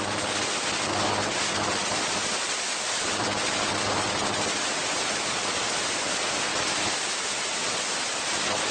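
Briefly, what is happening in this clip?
Gyroplane in flight: wind rushing over the microphone over the steady drone of its engine and propeller.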